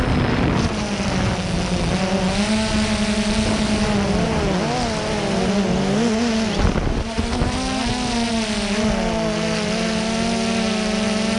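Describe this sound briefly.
DJI Phantom 2 quadcopter's motors and propellers buzzing, heard up close from the camera slung under the drone. The pitch rises and falls over and over as the motors speed up and slow down in flight.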